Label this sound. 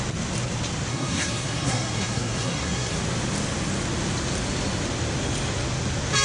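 traffic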